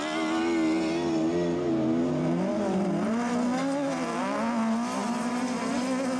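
Engines of several all-wheel-drive autocross buggies (up to 1600 cc) racing on a dirt track, their pitch rising and falling as they rev through corners and gear changes.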